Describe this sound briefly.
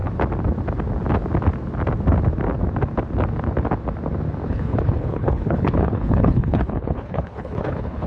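Wind buffeting the microphone of a camera filming from a moving car, with the car's road noise rumbling underneath and frequent irregular crackles from the gusts.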